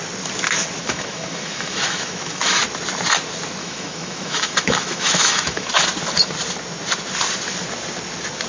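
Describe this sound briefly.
Maltipoo puppy chewing and pawing at a Garmin GPS unit on carpet: faint, irregular clicks, scratches and rustles, with a few sharper clicks scattered through.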